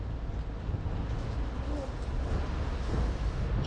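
Steady low outdoor rumble, wind buffeting the microphone over the noise of street traffic, with faint voices in the background.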